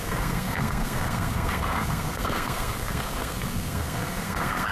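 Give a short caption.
Indistinct voices of people on a small fishing boat over steady wind and sea noise, with a few short clicks and knocks.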